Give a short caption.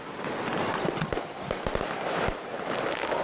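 Aerial fireworks exploding in a fast, irregular string of bangs and crackles.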